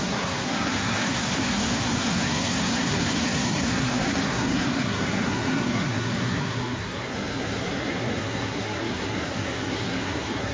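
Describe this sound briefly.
Steady whirring machine noise with a low hum, like a kitchen fan or appliance motor.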